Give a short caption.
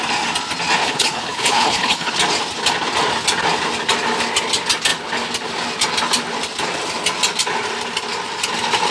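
Water-well boring rig's engine running steadily, with many sharp clicks and knocks from the rig over it.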